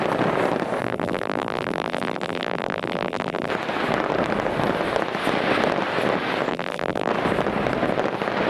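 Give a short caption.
Aerial fireworks display: a continuous, dense barrage of bangs and crackling from many shells bursting at once, with no let-up.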